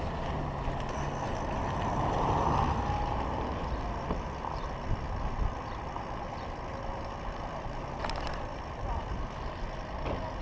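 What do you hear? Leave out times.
Steady wind and road noise from riding a bicycle.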